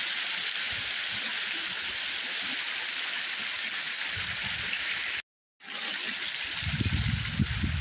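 Snowmelt runoff running steadily in a stream down a thawing road, a smooth rushing hiss. It cuts out for a moment a little past halfway, then comes back with low, uneven rumbling underneath near the end.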